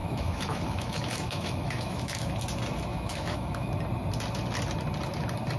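Irregular light clicks and taps of a spoon against a small glass measuring cup as seasonings are spooned in, over a faint steady hiss.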